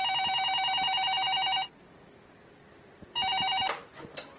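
Telephone ringing with a rapid trill: one full ring of about two seconds, then a second ring cut off after half a second as the phone is picked up, followed by a few clicks of the handset being handled.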